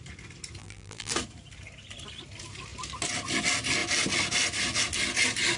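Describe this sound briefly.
A handsaw cutting split bamboo slats with quick, even back-and-forth strokes, in three long spells separated by short pauses.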